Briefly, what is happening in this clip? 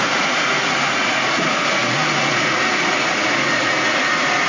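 Ford Escort RS2000 16-valve four-cylinder engine on individual GSX-R motorcycle throttle bodies, running loud and steady on a rolling road, its exhaust heard from behind the car.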